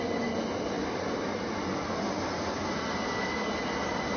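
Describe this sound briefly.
Southeastern Class 376 Electrostar electric multiple unit slowing as it runs into the platform: wheels rumbling on the rails, the traction motors' whine falling in pitch as it brakes, and a high squeal that comes and goes.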